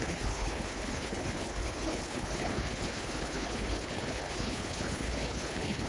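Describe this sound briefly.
Steady rain falling, an even hiss with a low rumble underneath.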